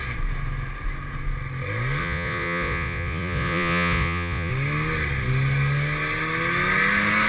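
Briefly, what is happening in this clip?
Snowmobile engine revving up and easing off several times as the throttle is worked.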